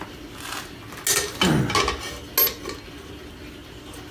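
Metal parts clinking and clanking as a valve spring and retainer are taken off an aluminum cylinder head: a sharp clink about a second in, a short falling ring just after, and another clink a second later.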